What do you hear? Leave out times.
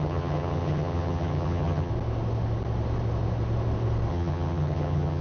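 Truck cab interior noise while driving: the diesel engine's steady low drone under a broad, even hiss of road and wind noise.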